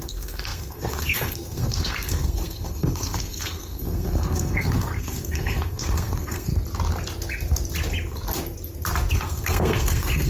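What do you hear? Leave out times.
Week-old ducklings drinking and dabbling in a shallow water dish and pecking at feed: irregular small splashes, drips and clicks of bills against the dishes.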